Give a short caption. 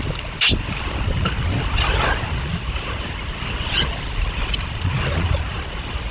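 Steady low vehicle rumble with scattered sharp knocks and clatters as workers unload materials from a small dump truck onto the pavement.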